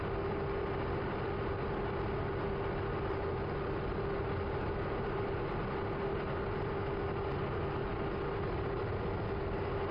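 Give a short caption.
Case IH Steiger 620 QuadTrac tractor's diesel engine running steadily at about 1,800 rpm as the tractor drives at constant speed, heard inside the cab.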